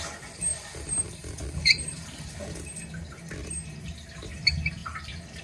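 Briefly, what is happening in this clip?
Water running through a toilet's supply line and bidet tee valve as the wall shutoff valve is opened: a steady hiss with a few small clicks and knocks from hands on the valve and hose.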